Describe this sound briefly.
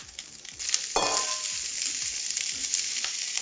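Shredded carne de sol frying in clarified butter (manteiga de garrafa) in a frying pan, stirred with a spatula.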